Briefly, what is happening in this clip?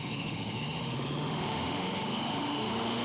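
A vehicle engine running loud and revving.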